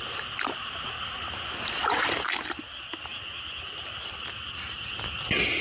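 Water sloshing and splashing in a few short bursts: about half a second in, a cluster near the middle, and a sharp loud one about five and a half seconds in. A steady high-pitched drone runs underneath.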